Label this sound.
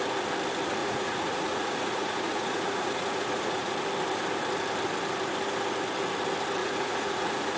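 car engine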